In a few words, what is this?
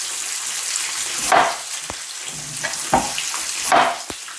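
knife chopping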